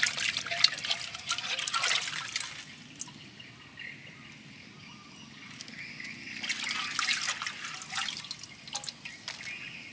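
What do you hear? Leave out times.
Water sloshing and splashing in a clay pot as hands stir and scrub inside it, in several bouts.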